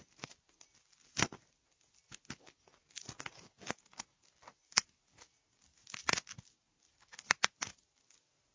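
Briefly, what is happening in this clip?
An ear pick scraping and tapping inside an ear canal, heard close up.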